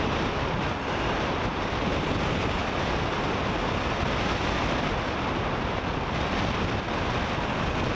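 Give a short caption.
Wind buffeting an action camera's microphone on a moving motorcycle, mixed with engine and road-traffic noise.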